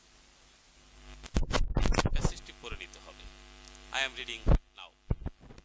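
Electrical mains hum with crackling on the microphone line. After a near-silent start, loud crackles and a buzzing hum come in about one and a half seconds in and die back, and there is a sharp click about four and a half seconds in.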